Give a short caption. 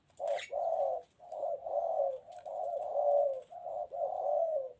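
Spotted doves cooing over and over.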